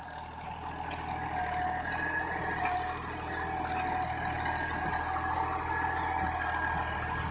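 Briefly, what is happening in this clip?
Farm tractor's diesel engine running steadily under load as it pulls a tine cultivator through the soil.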